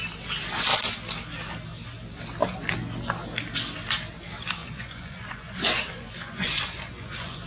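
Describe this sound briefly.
Dry coconut husk fibres and dead leaves crackling and rustling as a baby monkey handles the husk, in irregular sharp crackles.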